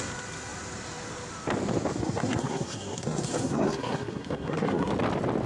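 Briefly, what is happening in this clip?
Steady road and engine noise from inside a moving vehicle.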